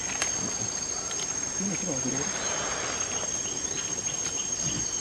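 A steady high-pitched insect chorus, with a couple of sharp clicks.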